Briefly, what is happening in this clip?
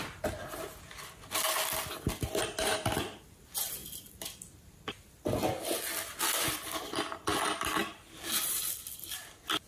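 Small foam beads shaken and poured out of plastic jars into a glass tray: irregular bursts of rattling and pattering, with sharp clicks and taps of the plastic containers being handled between pours.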